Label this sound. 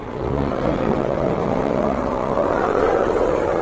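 engine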